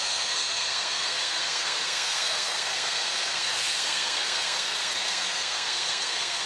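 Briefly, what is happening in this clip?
Loaded grain train's covered hopper cars rolling past: steady rolling noise of steel wheels on the rails, with a thin, high-pitched ring held over it.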